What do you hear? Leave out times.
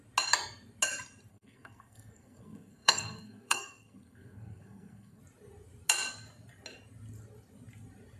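A metal spoon clinking against a cut-glass bowl as it stirs chunks of raw tuna in a marinade. There are about ten sharp, ringing clinks at irregular intervals.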